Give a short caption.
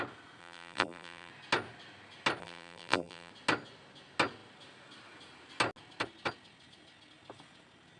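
Steel chopper blade striking a steel nail clamped in a bench vise in a hardness test of the edge.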